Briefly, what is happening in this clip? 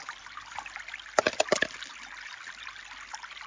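Steady trickling, water-like hiss, with a few sharp clicks and clatters of small plastic toys being handled.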